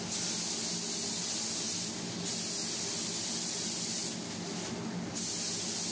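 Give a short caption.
Gravity-feed compressed-air spray gun hissing steadily as red paint is sprayed.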